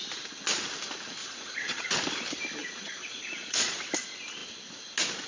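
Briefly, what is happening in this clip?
Machete chops cutting through undergrowth stems and saplings.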